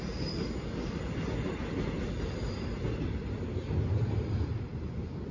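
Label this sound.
subway train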